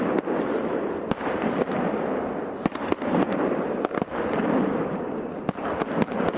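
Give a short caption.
Aerial fireworks display.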